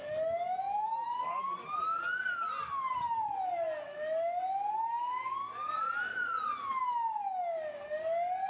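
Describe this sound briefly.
Siren of a Moroccan Auxiliary Forces van wailing.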